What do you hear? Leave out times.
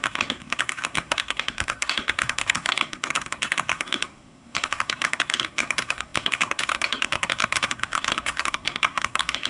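Fast typing on a Royal Kludge RK H81 mechanical keyboard with factory-lubed Sky Cyan switches, plate-mount stabilizers and ABS keycaps: a dense stream of key clacks.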